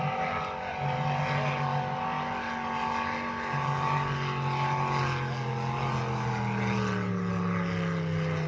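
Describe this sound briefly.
Racing powerboat engines running flat out in a loud, steady drone.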